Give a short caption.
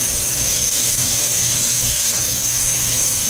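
Air-powered seam-sealer spray applicator spraying 1K seam sealer: a loud, steady rush of compressed air with a high whistle in it, with the air pressure turned up slightly.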